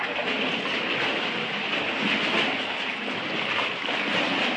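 Water sloshing and lapping against the rock walls inside a sea cave, a steady wash of sound, with kayak paddle strokes in the water.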